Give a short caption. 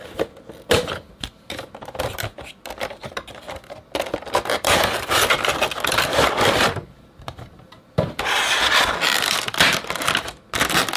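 Hands handling and opening a cardboard Funko Pop box with its plastic insert.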